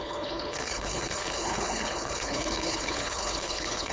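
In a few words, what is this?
arc welder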